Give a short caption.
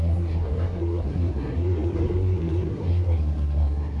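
A 2007 New Flyer C40LF transit bus's Cummins C Gas natural-gas engine and drivetrain running under way, heard from inside the cabin. There is a deep rumble and a whine that rises and falls in pitch.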